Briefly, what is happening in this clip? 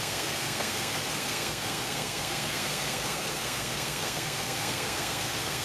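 Fish processing line machinery running: conveyors, motors and water spray merge into a loud, even noise with a faint steady hum.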